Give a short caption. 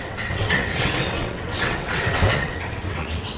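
Small caged finches giving a few short, high chirps and brief whistled notes. Low rumbling runs underneath.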